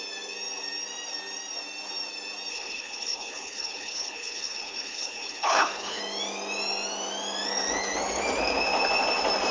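Hoover Dynamic washing machine's motor whining steadily as the drum turns. Then a sharp knock comes about five and a half seconds in, after which the whine climbs in pitch as the drum speeds up into a spin, with a rushing sound and a low rumble building.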